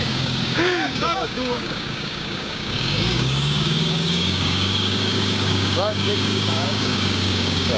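Classic Range Rover engine working under load as the 4x4 pushes through a deep mud rut, revs rising about two and a half seconds in and then held steady.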